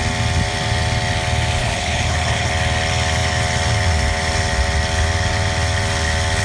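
Small brush-cutter engine running steadily at a constant speed, driving a homemade water pump that feeds a spray hose.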